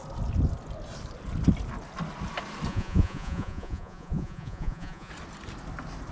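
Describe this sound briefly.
Wind buffeting the microphone in uneven gusts, with a few light knocks and rattles as a foil pan of meat is lifted out of a vertical charcoal smoker.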